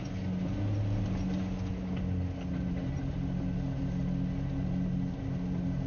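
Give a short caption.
A car engine running at steady cruising speed, heard from inside the cabin with low road rumble.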